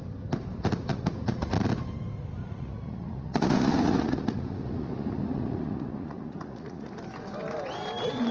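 Aerial fireworks: a rapid string of sharp bangs for about two seconds, then one big loud burst about three and a half seconds in, trailing off into a low rumble.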